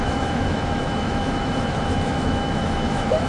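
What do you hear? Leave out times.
Steady ventilation hum of a powered airliner flight deck, with two constant whining tones over a low rumble.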